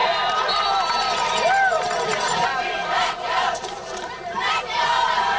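Crowd of spectators in the stands talking and calling out over one another, a steady babble of many voices with a few louder shouts rising above it.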